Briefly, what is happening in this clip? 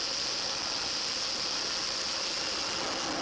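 Onboard sound of a motorcycle being ridden hard on a race track: the engine's drone mixed with heavy wind rush over the bike-mounted microphone.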